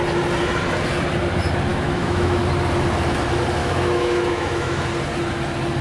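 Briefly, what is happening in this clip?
Metrolink commuter train departing, its bilevel coaches rolling past with steady wheel and rail noise over a low hum.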